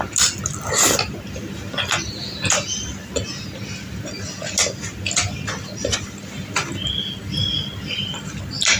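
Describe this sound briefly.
Close-miked eating sounds: wet chewing and sharp mouth clicks as puri soaked in egg masala gravy is eaten.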